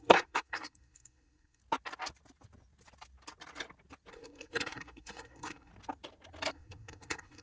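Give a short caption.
Irregular clicks, knocks and scrapes of a hydrofoil mast being handled and fitted onto the foil mount on a board.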